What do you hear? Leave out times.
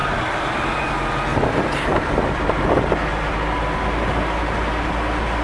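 Steady road and engine noise of a 2005 Pontiac Vibe cruising on a highway, heard from inside the cabin, with a low rumble and a steady engine hum.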